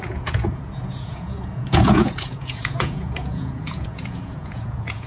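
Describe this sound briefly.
Small clicks and taps of a jar of face cream being opened and handled on a wooden desk.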